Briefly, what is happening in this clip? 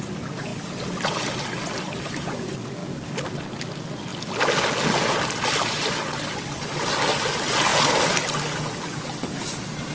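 Manatees splashing and sloshing the water as they roll at the surface.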